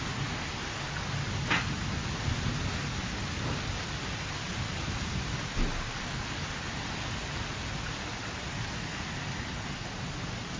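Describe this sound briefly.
Rain falling steadily in a thunderstorm.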